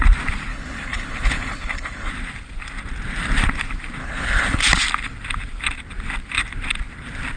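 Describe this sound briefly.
Skis swishing through deep powder snow in repeated swells, one with each turn, with a few sharp knocks.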